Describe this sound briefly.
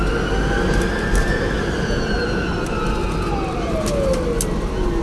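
Steady road and engine rumble inside a moving bus at speed, with a faint whine that slowly rises and falls in pitch.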